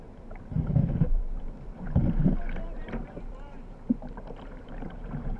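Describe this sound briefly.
Water splashing and sloshing around a whitewater kayak as it is paddled, with wind on the microphone.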